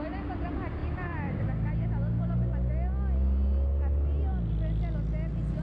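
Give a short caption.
Street traffic: a motor vehicle's engine running close by, its pitch rising slowly as it pulls away, over a steady low rumble, with voices in the background.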